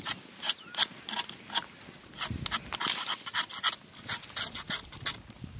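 Whole roosters being dunked and turned in a wok of steaming hot water over a wood fire, scalding them to loosen the feathers: irregular sharp crackles and splashes, two or three a second, with a brief low rumble about two seconds in.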